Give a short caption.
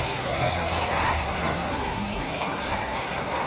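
Electric 1/8-scale RC off-road buggies running on a dirt track, a steady mix of motor and tyre noise.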